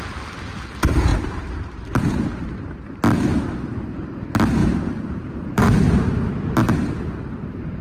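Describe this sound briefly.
Aerial firework shells bursting.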